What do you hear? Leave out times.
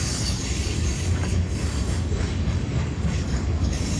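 Covered hopper cars of a freight train rolling past close by: a steady, loud rumble of steel wheels on the rails.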